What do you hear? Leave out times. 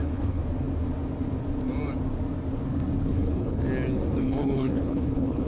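Car cruising on an open highway, heard from inside the cabin: a steady low rumble of engine and tyre noise with a constant hum.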